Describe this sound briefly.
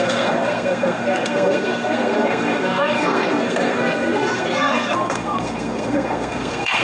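Many voices chattering at once in a group of players and coaches, with a few small clicks.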